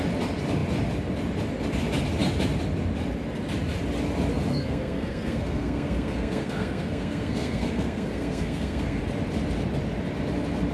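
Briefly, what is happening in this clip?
New York City subway train on an elevated line, heard from inside the car as it pulls away from a station and runs along the track. A steady motor tone gives way to heavier running noise.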